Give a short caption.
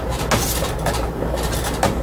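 Metal whisk stirring thick barbecue sauce in a large stainless steel stockpot: irregular clicks and scrapes of metal against the pot, with soft wet stirring.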